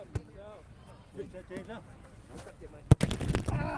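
A volleyball struck by hand: a faint slap shortly after the start and a loud, sharp slap about three seconds in, with players' voices faint in the background.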